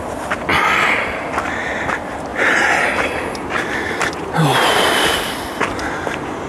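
Heavy breathing of a person walking a trail, close to the microphone: a loud breath about every two seconds.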